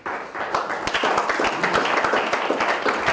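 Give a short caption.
Audience applauding.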